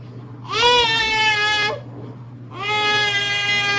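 Two drawn-out, howl-like vocal calls, each held on one steady pitch for more than a second, with a short pause between them.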